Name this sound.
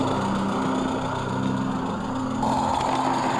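steam locomotive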